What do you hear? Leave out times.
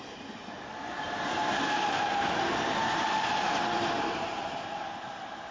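WCG-2 DC electric banker locomotives passing close by, their blowers howling in several steady tones over the running noise.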